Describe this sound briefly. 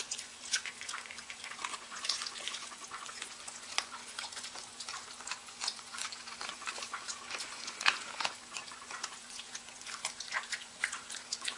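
Miniature pinscher chewing raw chicken, a scatter of short, sharp wet clicks and crunches throughout.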